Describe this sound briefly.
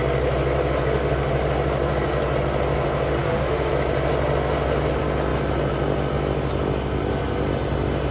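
Kubota BX2822A compact tractor's diesel engine running steadily under load while driving its front-mounted snowblower, louder as it comes close.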